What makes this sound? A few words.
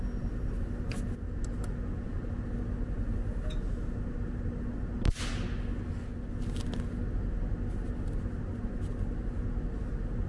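thermocouple welder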